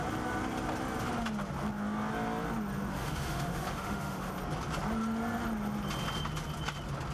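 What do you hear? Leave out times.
Ford Escort Mk II rally car's engine at full throttle, heard from inside the cabin, its pitch repeatedly dropping and climbing again with gear changes and lifts.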